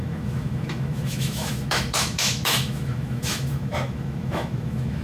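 Four quick, sharp hand claps about one and a half seconds in, a few fainter ones after, over a steady low hum.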